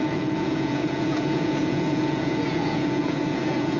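Steady cabin drone of a Boeing 757-204 in flight: engine and airflow noise heard inside the fuselage, a rumble with a thin steady whine over it.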